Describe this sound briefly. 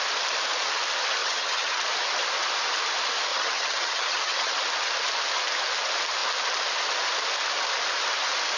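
Small waterfall pouring into a shallow rocky pool: a steady, bright rush of falling water with no deep rumble.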